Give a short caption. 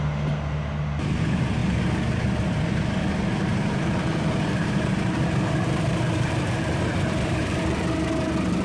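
A diesel-hauled passenger train rolling past close by, with a steady rumble and clatter of coach wheels on the rails. The diesel locomotive works hard pulling away, putting out black exhaust smoke.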